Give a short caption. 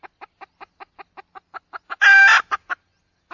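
Red junglefowl hen calling.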